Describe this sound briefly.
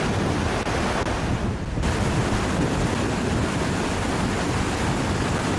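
Mountain stream rushing over rocks and small rapids: a loud, steady rush of water.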